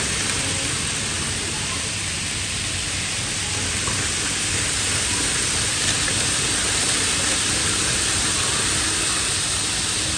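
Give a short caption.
N-gauge model trains running around a layout's track, heard as a steady even noise with no clear rhythm.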